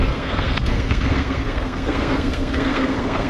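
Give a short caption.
Mountain bike descending a loose dirt trail: tyre rolling noise and rattle picked up by a chest-mounted GoPro, with a steady hum underneath.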